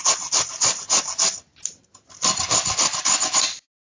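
Cauliflower floret grated on the fine side of a metal grater: quick rasping strokes, about five a second, stopping briefly twice.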